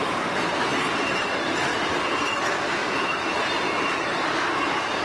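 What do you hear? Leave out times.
Double-stack intermodal freight cars rolling past: a steady noise of steel wheels on rail, with occasional clicks over the rail joints and thin, high wheel-squeal tones.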